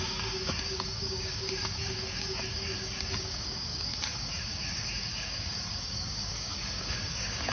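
Steady, high-pitched insect chorus, with a faint pulsing low hum that fades out a little before halfway and one sharp click about four seconds in.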